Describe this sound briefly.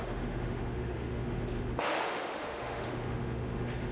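Pistol gunfire echoing in an indoor range.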